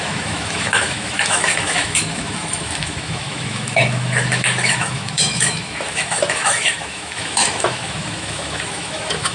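Steel ladle stirring onions frying in hot oil in a black wok, with a steady sizzle and scattered scrapes and clinks of the ladle against the pan.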